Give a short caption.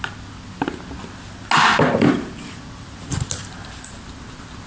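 Small plastic and wooden utensils being handled: a plastic spoon, cup and wooden craft stick clicking and tapping against plastic containers.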